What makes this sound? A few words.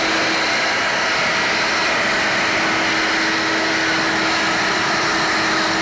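shop vacuum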